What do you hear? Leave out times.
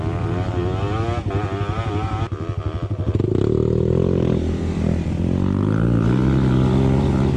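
A motorcycle engine running, its pitch rising and falling as it speeds up and slows down.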